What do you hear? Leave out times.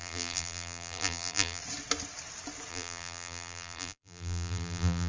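Metal slotted spoon clinking and scraping in a kadhai as deep-fried cauliflower is tossed in sauce, over a faint sizzle.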